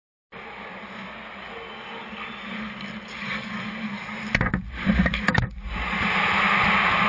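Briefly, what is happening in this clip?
Ice hockey rink sound from a camera inside the goal: arena noise.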